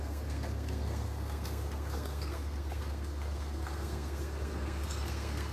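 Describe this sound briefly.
A steady low hum throughout, with faint rustling and scattered small clicks from dogs' fur brushing against the phone's microphone at close range.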